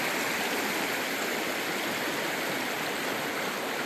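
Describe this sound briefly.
Shallow, rocky river rushing over stones in small rapids.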